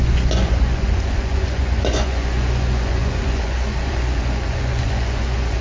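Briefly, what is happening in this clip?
Dried fish in oil sliding out of a stainless steel bowl onto a plate, over a steady low hum in the room.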